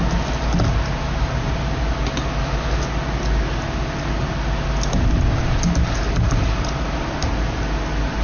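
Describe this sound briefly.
Typing on a computer keyboard: faint, intermittent keystrokes in short runs, over a steady low hum.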